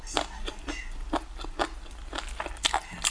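Close-miked chewing and crunching of sauce-glazed fried chicken: a quick string of crisp crunches, a few each second.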